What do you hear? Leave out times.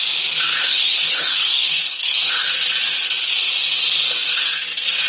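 Bingo balls tumbling and rattling in a spinning bingo cage.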